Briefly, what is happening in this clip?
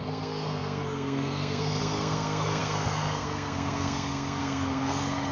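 A Super Stock pulling tractor's turbocharged diesel engine runs at full power under load down the pulling track.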